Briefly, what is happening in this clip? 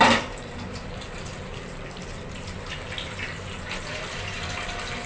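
Fried chicken being torn apart by hand over a ceramic bowl.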